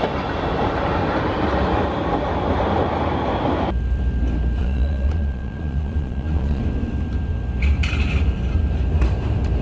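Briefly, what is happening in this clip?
A CTA 5000-series 'L' train passing close by on elevated track, its wheels clattering over the rails.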